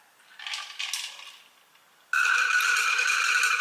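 A loud, dense rattling with a steady ringing tone in it, starting suddenly a little over two seconds in and carrying on, after a faint soft sound about a second in.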